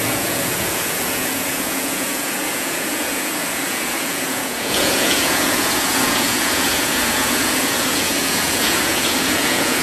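Canister vacuum cleaner running with a steady hiss, a little louder from about halfway through.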